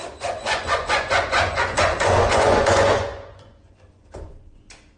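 Cordless DeWalt impact driver hammering a drywall screw into a wooden door edge, in rapid even impacts that grow louder as the screw seats, then stopping about three and a half seconds in. A few light clicks of handling follow.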